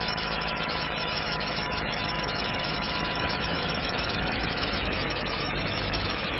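A steady engine hum.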